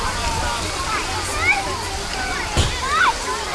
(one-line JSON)
{"title": "Porto de Rei, Portugal - Parque Fluvial de Porto de Rei", "date": "2011-07-09 15:00:00", "description": "Parque fluvial de Porto de Rei. Portugal. Mapa Sonoro do Rio Douro River side, Porto de Rei, Portugal. Douro River Sound Map", "latitude": "41.12", "longitude": "-7.91", "altitude": "48", "timezone": "Europe/Lisbon"}